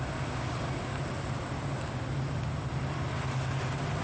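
WDP-4D diesel-electric locomotive's two-stroke V16 engine running with a steady low drone as it approaches, growing louder over the last second or so.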